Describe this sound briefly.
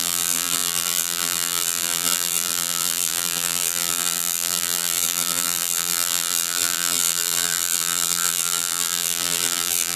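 Large vertical band saw ripping a log lengthwise: a loud, steady hiss of the blade cutting through the wood, with a faint high tone held under it.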